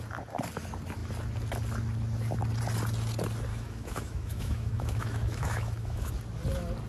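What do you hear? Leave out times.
Footsteps walking on a soft dirt and leaf-covered path, many small irregular steps. A steady low hum runs underneath.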